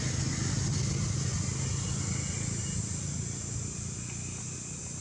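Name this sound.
vehicle engine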